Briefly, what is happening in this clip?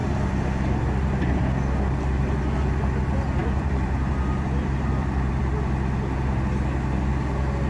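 Heavy diesel engine running steadily at a constant speed, the drone of fire apparatus pumping water to an aerial ladder's hose stream.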